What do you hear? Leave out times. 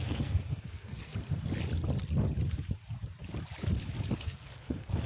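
Wind buffeting the microphone in gusts, over the wash of waves around a small outrigger boat.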